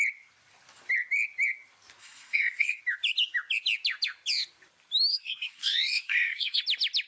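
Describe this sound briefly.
White-rumped shama (murai batu) singing: a continuous run of varied phrases of clear whistled notes, quick pitch glides and rapid trills.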